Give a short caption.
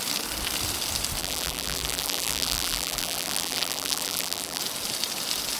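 Water spraying from a garden hose and falling onto soil and plants, a steady hiss.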